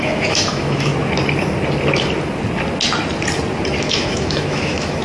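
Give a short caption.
Eating chicken curry and rice by hand: a few sharp, wet smacks from chewing and from fingers squishing rice into the gravy on the plate, over a faint steady hiss.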